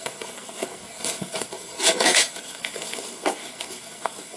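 A small cardboard retail box being handled and its end flaps pulled open: scattered light rustles and clicks of card, with a louder cluster of rustling about two seconds in and a sharp click of card about three and a half seconds in.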